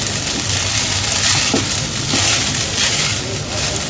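Boiled rice sizzling in ghee and butter in a nonstick pan while a silicone spatula stirs it. The spatula strokes swell the sizzle in a rhythm of about one every half second.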